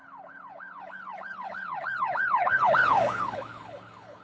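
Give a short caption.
Emergency vehicle siren in a fast yelp.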